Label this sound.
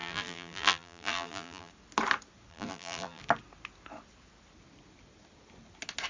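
alligator clips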